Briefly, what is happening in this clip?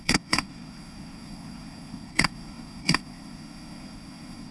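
Computer mouse button clicking while opening and leaving folders: three quick double-clicks and three single clicks, with near silence between them.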